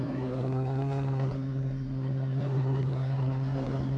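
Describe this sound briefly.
Radio-controlled model sailplane's nose motor and propeller heard from on board.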